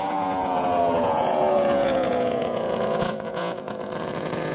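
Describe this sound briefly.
Kawasaki two-stroke triple engine in a KV75 minibike being ridden hard, revving up and easing off again and again, its pitch climbing and falling with each run.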